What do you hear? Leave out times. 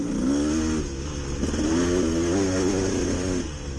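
Dirt bike engine running under the rider, revving up and down with the throttle over and over, its pitch climbing and dropping with each swell.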